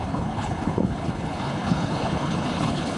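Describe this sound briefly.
The Gulflander railmotor's diesel engine running steadily as a low rumble, with wind on the microphone and a few light clicks.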